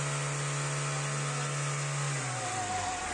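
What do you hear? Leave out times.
Citroën Xsara's four-cylinder engine held at steady raised revs to warm it up and open the thermostat after a coolant refill.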